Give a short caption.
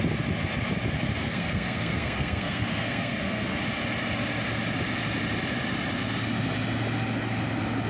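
Jet engines of Boeing 777 airliners moving on the ground close by.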